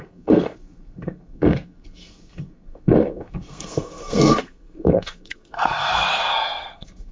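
A person gulping beer straight from a can, a quick run of separate swallows, then a long breathy exhale a little after five and a half seconds in.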